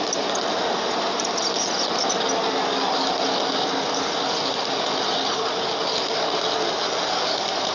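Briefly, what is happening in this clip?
Model freight train running past close by: a steady rumble of its wheels on the track, with scattered light clicks.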